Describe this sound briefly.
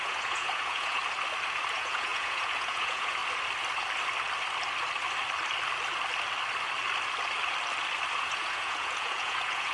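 Heavy rain falling on a creek's surface and the leafy woods around it: a steady, even hiss with no thunder.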